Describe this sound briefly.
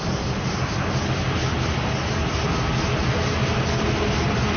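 Diesel-electric freight locomotive approaching. Its engine rumble grows steadily louder.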